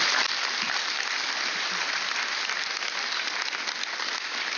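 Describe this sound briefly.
Congregation applauding.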